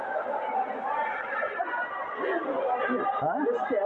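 Several voices talking and calling out over one another in a large sports hall, a steady mix of chatter with no single voice standing out.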